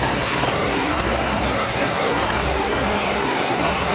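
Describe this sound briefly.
Many forest birds chirping and singing at once, with quick high calls coming thick and fast throughout, over a steady rushing background noise with a low rumble that swells and fades.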